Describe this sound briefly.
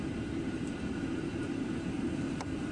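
Steady cabin noise inside a Boeing 777 while it taxis.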